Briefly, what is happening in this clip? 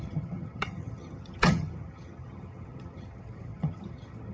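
Kitchen utensil knocks as paneer is tipped from a steel bowl into a pan of spinach gravy and stirred in with a wooden spatula.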